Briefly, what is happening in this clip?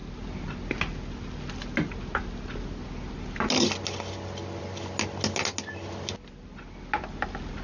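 Chopsticks, a lunch box and its lid and utensils knocking, clicking and scraping as food is packed and the box is handled, in scattered sharp taps with short stretches of rustling between.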